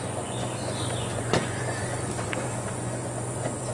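A paint-dipped rubber koosh ball dropped onto poster board, landing with one sharp splat about one and a half seconds in, followed a second later by a much fainter tap.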